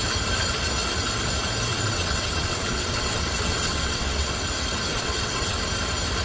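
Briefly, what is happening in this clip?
Lookout Mountain Incline Railway funicular car coming down the track, a steady low rumble of the car and its running cable gear on the rails, with a few faint ticks.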